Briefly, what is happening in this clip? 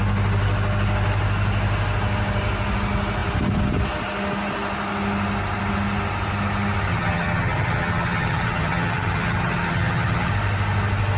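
Steady low engine hum with a slow, even throb, like a motor running at idle.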